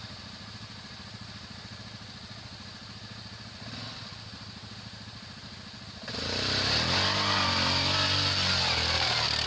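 Quad bike (ATV) engine running steadily and faintly at first; about six seconds in it becomes much louder and revs up and down hard as the quad powers up a steep slope close by, with tyres scrabbling on leaves and dirt.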